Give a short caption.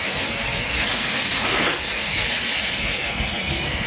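Karcher VC 3 Premium Plus 1100 W bagless vacuum cleaner running with a steady rush of air.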